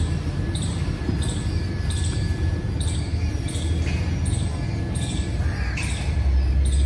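Soft, regular steps about every two-thirds of a second over a low wind rumble on the phone's microphone, the rumble growing stronger near the end.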